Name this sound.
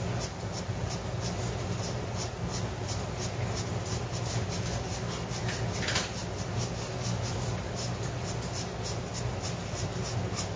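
pencil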